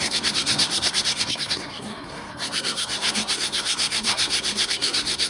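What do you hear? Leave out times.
Wooden hand-drill spindle twirled between the palms, grinding into a wooden fireboard with a steady, fast scratchy rubbing.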